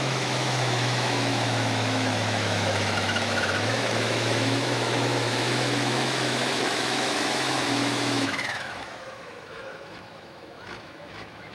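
International Harvester farm tractor's diesel engine running flat out under full load as it pulls the weight sled, a loud, steady drone. About eight and a half seconds in the engine is shut down or throttled back as the pull ends, and the sound drops away abruptly to a much quieter background with faint, regular ticks.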